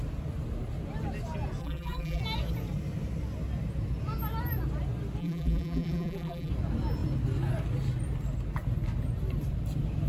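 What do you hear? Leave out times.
City street ambience: a steady low rumble of road traffic, with snatches of passers-by talking.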